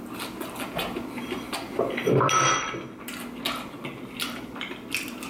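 Tableware being handled: a small glass sauce bowl clicking and tapping, with one louder ringing clink about two and a half seconds in.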